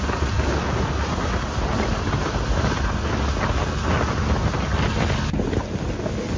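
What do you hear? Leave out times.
Outboard motor of a small open fishing boat running at speed, with wind buffeting the microphone.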